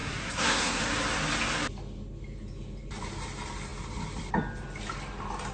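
Kitchen tap running for about three seconds, louder for a second or so in the middle as water fills a container, then turned off. A single light clink of crockery follows a little later.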